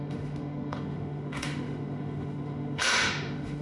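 Plastic legs of an OXO 2-in-1 go potty being folded flat: two light clicks, then one sharp plastic snap about three seconds in as a leg locks into place.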